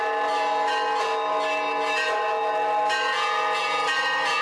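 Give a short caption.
Church bells of the Church of the Holy Sepulchre ringing a continuous peal: several bells struck in quick succession, their tones ringing on and overlapping.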